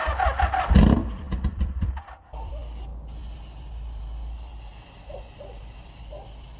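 Old cafe-racer motorcycle engine cranked over in a rough burst of about two seconds without starting, its cylinders holding water. Then comes a steady hiss of an aerosol can sprayed at the engine for about five seconds.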